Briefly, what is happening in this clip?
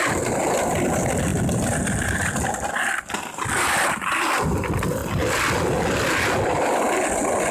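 Wheels rolling over rough, cracked sidewalk pavement: a loud, continuous rumbling rattle with a few brief dips.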